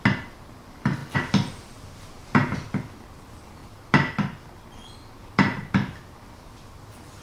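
A large ice ball knocking against a glass baking dish as a kitten paws at it: sharp hard knocks and clicks in irregular pairs and small clusters, roughly every second or so.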